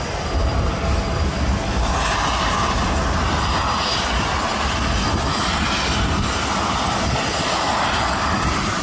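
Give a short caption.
Steady mechanical rumble and faint whine of airport ramp noise.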